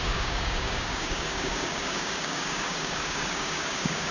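Steady rushing hiss of moving water in a large aquarium tank, picked up by a camera held under the surface.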